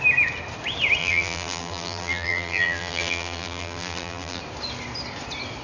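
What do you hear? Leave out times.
Outdoor garden ambience with birds chirping and singing in short repeated phrases over a faint steady background.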